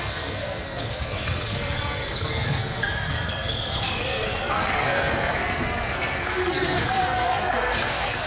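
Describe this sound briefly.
Basketball being dribbled and bouncing on a court during a game, with a run of short knocks, under background voices of players and onlookers.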